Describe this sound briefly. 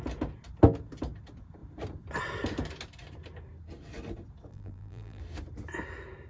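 Scattered knocks, clicks and rustling of hands working a kitchen faucet's mounting hardware and supply hoses from under the sink.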